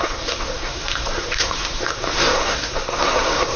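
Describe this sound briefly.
Close-miked chewing and mouth smacks of a person eating rice and curry by hand, a dense run of sharp wet clicks.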